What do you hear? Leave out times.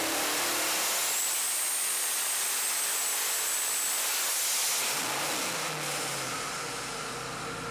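Twin-turbo 454 cubic inch LS V8 running.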